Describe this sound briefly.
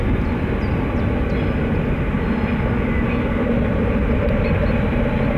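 Freight train hauled by DR V100 (BR 112) diesel-hydraulic locomotives passing at a distance: a steady rumble of engines and rolling wagons.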